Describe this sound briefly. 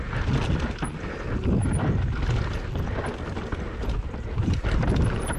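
Enduro mountain bike descending a rocky dirt trail at speed: tyres running over dirt and stones with constant clatter and rattling of the bike from the rough ground.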